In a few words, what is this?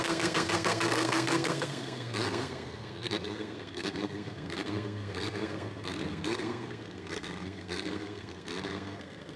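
car engine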